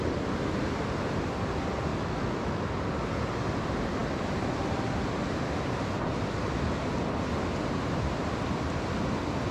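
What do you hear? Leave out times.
Steady rushing of river water, an even wash of noise with no breaks.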